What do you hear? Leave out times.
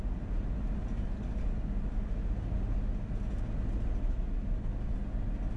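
Steady low road and engine rumble of a moving car heard inside its cabin, with a few faint clicks here and there.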